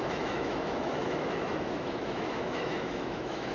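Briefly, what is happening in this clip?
New York City Subway R142 train running into the station along the platform.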